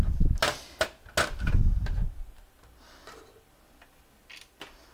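Plastic snapping, clicking and thumping as a laser printer's top cover panel is pried loose from its snap-fit tabs: a cluster of sharp snaps and knocks in the first two seconds, then two lighter clicks near the end.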